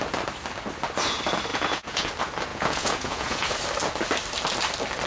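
Plastic bag rustling, with a run of small knocks and clatters as items are cleared off a table and dropped in.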